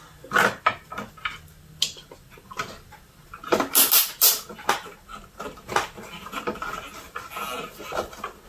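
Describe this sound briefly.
Scattered small clicks and knocks of plastic as hands tighten the pump's tubing fittings by hand.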